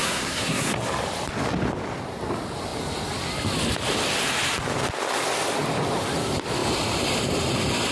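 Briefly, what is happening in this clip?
Aerial fireworks shells bursting in the distance: a string of sharp bangs at irregular intervals, over a continuous rushing noise.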